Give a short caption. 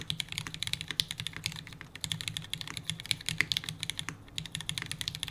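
Typing on a custom tenkeyless mechanical keyboard (Hiney TKL One, full aluminium plate, no foam) fitted with lubed, filmed Cherry MX Red Hyperglide linear switches and GMK keycaps. Fast, steady keystroke clacks with a few brief pauses.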